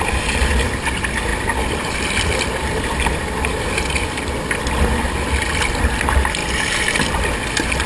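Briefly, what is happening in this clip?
Paddle blades dipping and splashing stroke after stroke, with water slapping and lapping against the hull of a Fluid Bamba sit-on-top kayak.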